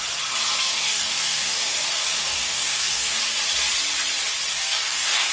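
Fish frying in hot oil in a pan, a steady sizzle.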